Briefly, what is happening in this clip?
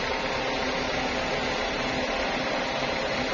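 Band sawmill running and sawing steadily lengthwise through a large hardwood log on its carriage, a continuous even whirring and hiss of blade and motor.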